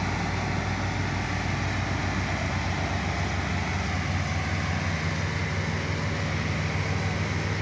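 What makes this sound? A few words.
tractor engine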